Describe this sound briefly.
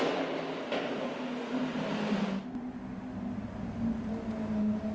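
Lamborghini Aventador SV's V12 engine pulling away.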